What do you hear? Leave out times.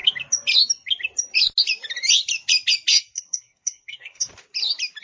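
Long-tailed shrike (cendet) singing hard: a fast, nearly unbroken stream of sharp chirps, trills and mimicked notes of other birds.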